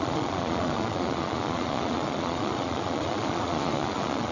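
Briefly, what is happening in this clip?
Ocean surf breaking and washing onto a beach, a steady wash of noise with no let-up.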